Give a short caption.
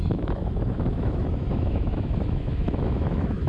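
Wind rushing over an action camera's microphone on a moving scooter.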